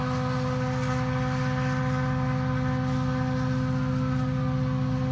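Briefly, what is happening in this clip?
Union Pacific diesel locomotive approaching with an autorack train, its engine drone growing steadily louder. The locomotive's air horn sounds for the crossing in long held tones.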